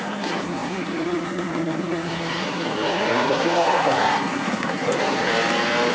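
Renault 5 Maxi Turbo rally car's turbocharged four-cylinder engine pulling away at low speed, the revs climbing, dropping back about four seconds in, then climbing again.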